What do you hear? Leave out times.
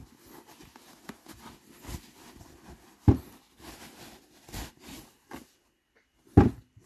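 Hands unpacking a cardboard shoe box: cotton dust bags and paper rustling and shifting.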